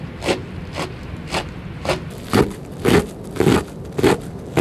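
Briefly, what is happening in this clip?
A large kitchen knife chopping a heap of fresh green herb leaves on a wooden cutting board.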